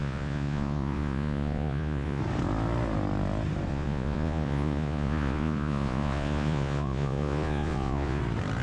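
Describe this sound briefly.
Several dirt bike engines revving hard and easing off as riders work through deep mud, the pitches of the overlapping engines rising and falling constantly.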